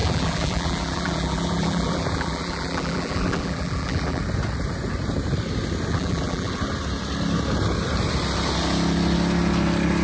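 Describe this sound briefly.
Small petrol engine of a walk-behind concrete power trowel running steadily on the slab.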